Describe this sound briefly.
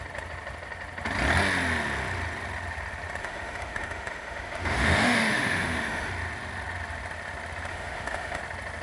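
Honda Hornet 160R single-cylinder engine started.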